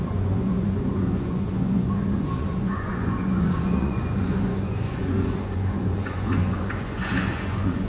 erkrath, neandertal, museum - mettmann, neandertal, museum
soundmap: mettmann/ nrw
indoor soundinstallation, exponat bescgallung, ambiente im naturhistorischen museum neandertal
project: social ambiences/ listen to the people - in & outdoor nearfield recordings